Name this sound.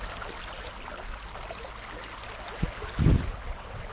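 stream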